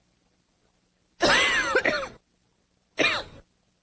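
A person coughing: a sudden bout about one and a half seconds in, lasting about a second, then one shorter cough near the end.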